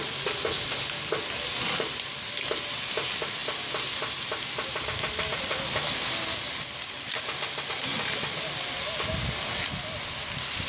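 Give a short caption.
Thin-cut beef short ribs in Korean barbecue sauce sizzling steadily on a hot grill grate, with frequent sharp clicks and scrapes of metal tongs turning them.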